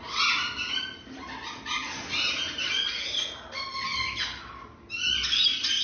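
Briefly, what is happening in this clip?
Caged white-bellied caique parrot screeching harsh, raspy calls in two long bouts.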